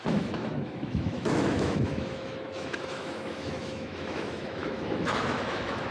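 A few thumps and knocks, the loudest about one and a half seconds in, with a faint steady tone after it.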